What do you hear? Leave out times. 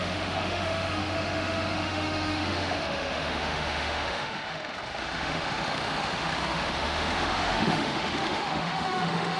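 Massey Ferguson 385 tractor's four-cylinder diesel engine running under load as it pulls a trolley heaped with sand.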